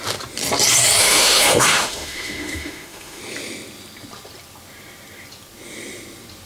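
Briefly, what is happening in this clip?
Plastic seed trays being handled and set down in a larger plastic tray: a run of rustles, scrapes and knocks.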